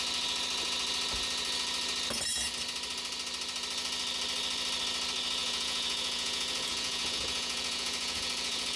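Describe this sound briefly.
Electric air compressor running steadily as it refills its tank after heavy air-tool use.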